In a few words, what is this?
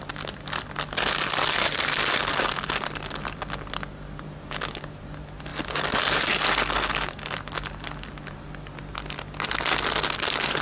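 plastic bag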